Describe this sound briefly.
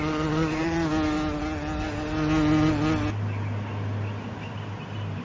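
A flying insect buzzing close by, a steady drone that wavers a little in pitch.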